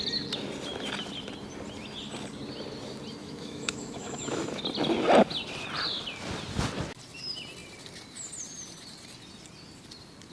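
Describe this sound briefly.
Small birds chirping in the background.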